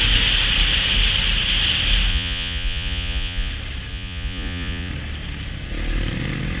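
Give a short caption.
ATV engine running under way, its pitch rising and falling several times as the throttle is opened and eased off.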